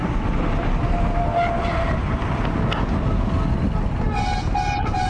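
Wind rumbling on the microphone of a moving bicycle in road traffic. A vehicle horn sounds a short note about one and a half seconds in, then a long multi-tone horn blast, broken into pulses, starts near the end.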